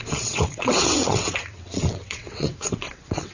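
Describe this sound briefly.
French bulldog gnawing and mouthing a rubber chew bone, giving irregular wet chomps and mouth clicks.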